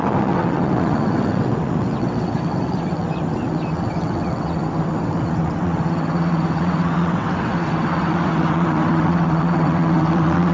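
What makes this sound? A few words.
excavator engine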